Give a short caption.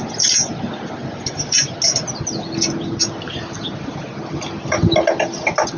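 Small metal hardware clicking and clinking against a roof rack's slotted rail as drop-in T-nuts and bolts are handled in the rail slots. The clicks are irregular.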